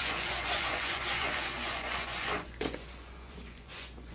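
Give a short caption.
A scuff pad wet with lacquer thinner is scrubbed in quick back-and-forth strokes over a stripped wooden chest lid, taking off the last of the old finish and stripper residue.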